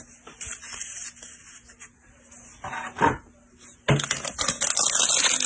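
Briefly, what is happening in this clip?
A foil wrapper of a 2022 Elite football trading-card pack being torn open by hand.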